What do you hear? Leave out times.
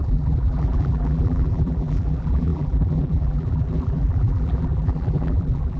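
Motorcycle riding on a rough gravel road: engine running under a loud, steady low rumble of wind on the microphone.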